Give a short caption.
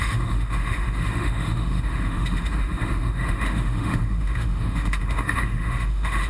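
Mitsubishi Colt rally car's engine heard from inside the cabin, driven hard with gravel and stones rattling under the car.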